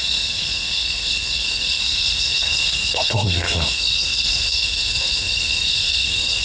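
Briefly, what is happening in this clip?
Crickets and other night insects chirping in a steady high chorus.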